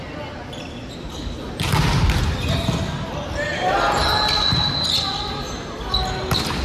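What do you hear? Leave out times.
Volleyball rally in a large, echoing gym: the ball struck again and again in sharp hits.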